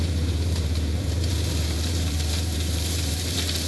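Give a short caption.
Takeuchi TL130 compact track loader's diesel engine running steadily under load with a deep hum, while its front mulcher head shreds brush. The hiss of shredding grows and fades in stretches as the head works into the bushes.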